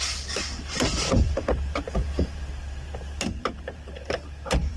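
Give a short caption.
Scattered clicks, taps and small rattles of hands and a tool working at the back of an Audi Q7's steering wheel to release the horn pad from its clips, over a steady low hum.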